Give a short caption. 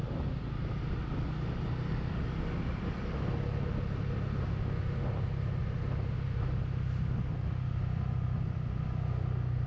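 Benelli TNT 25 motorcycle's single-cylinder engine running under way with steady wind rush.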